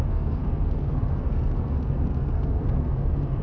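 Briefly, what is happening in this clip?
Steady engine and tyre drone of a car cruising on a highway, heard from inside the cabin.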